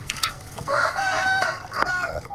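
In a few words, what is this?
rooster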